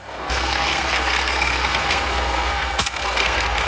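Tracked armoured vehicle's engine running steadily, a loud low rumble with a constant whine over it, cutting in suddenly about half a second in, with one sharp knock about three seconds in. A rapid burst of gunfire ends right at the start.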